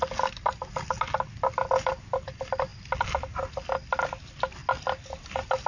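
Water buffalo grazing: a rapid, irregular run of crisp tearing and crunching as they rip up grass and chew it, several per second, with a short lull about three seconds in.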